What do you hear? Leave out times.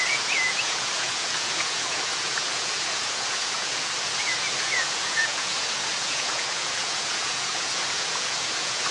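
Steady sound of flowing, falling water.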